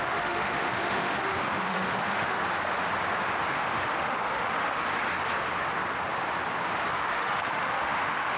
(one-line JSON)
{"title": "101 Freeway, downtown Los Angeles", "date": "2010-10-21 12:30:00", "description": "freeway, traffic, Los Angeles, auto, downtown", "latitude": "34.06", "longitude": "-118.24", "altitude": "92", "timezone": "America/Los_Angeles"}